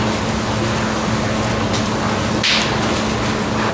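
Steady machine hum over a constant hiss, with one short sharp knock about two and a half seconds in and a click near the end.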